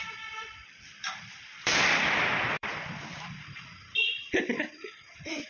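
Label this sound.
firecracker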